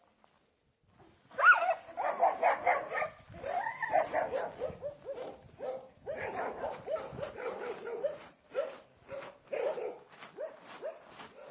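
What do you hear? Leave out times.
Dogs barking.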